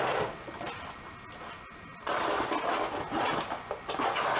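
Rustling and handling noise from paperwork and accessories being moved about, in three bursts: a short one at the start, a longer one in the middle and another near the end.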